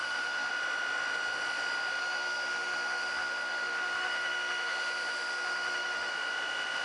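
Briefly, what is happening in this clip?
Airplane jet engine mounted on a flat-bed truck running steadily at high power, blasting its exhaust to melt packed snow. A loud rushing roar with a strong, steady high-pitched whine on top.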